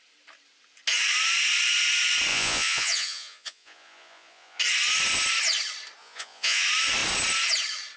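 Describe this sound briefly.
Electric chop saw (miter saw) making repeated crosscuts through wooden boards.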